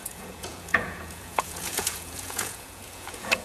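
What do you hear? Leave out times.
Scattered metal clicks, knocks and scraping from a Land Rover front axle halfshaft with its CV joint as it is pushed along the axle tube toward the differential.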